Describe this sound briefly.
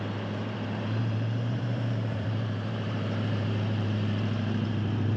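Engine of a four-wheel drive towing a heavy off-road caravan at low speed over beach sand, with a steady low hum.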